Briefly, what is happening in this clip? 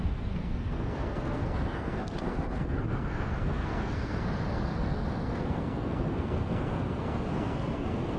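Surf washing ashore, with wind buffeting the microphone.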